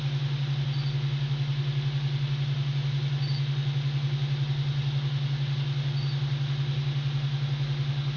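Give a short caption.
A steady low hum with a fast, even pulsing flutter and a hiss behind it.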